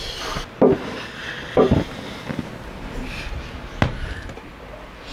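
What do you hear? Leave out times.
Hand tools knocking on wood during koto making: about six sharp, irregular knocks.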